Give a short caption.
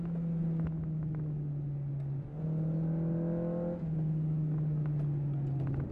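Car engine running hard on a twisty road, its pitch rising in long swells and easing off several times, with a few sudden jumps in pitch where it changes gear.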